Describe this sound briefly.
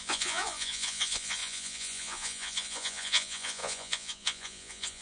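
Chopped onion, bay leaves and cumin seeds sizzling in hot mustard oil in a metal kadai.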